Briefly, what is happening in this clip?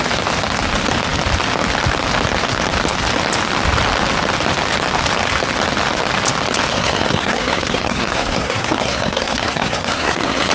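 Heavy rain falling on a tarp overhead: a steady, dense patter of drops.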